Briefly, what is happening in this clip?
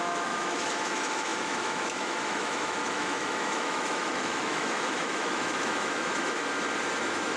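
Hydraulic die forging hammer's hydraulic system running with a steady hiss and drone and a few thin whining tones between blows.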